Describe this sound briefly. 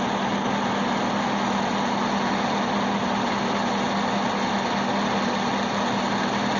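Engine idling steadily, a constant low hum under a broad rumble.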